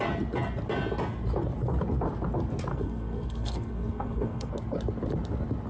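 Giant American Molossus dog lapping ice cream from a plastic bowl. Its wet laps come about three a second at first, then turn into softer, irregular licking and smacking.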